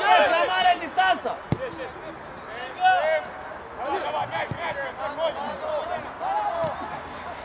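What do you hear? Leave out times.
Intermittent shouting by players and coaches on an open football pitch, with the occasional thud of the ball being kicked.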